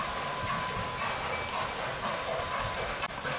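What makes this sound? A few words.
steam locomotive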